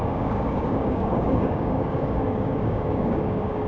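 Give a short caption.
Running noise inside a JR East E127 series electric train's motor car with Toyo GTO-VVVF traction gear.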